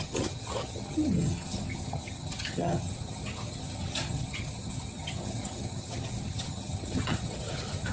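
Close-up eating sounds: juicy watermelon being chewed and slurped, with a metal spoon scooping into the flesh of a half watermelon. There are a few sharp clicks and scrapes of the spoon.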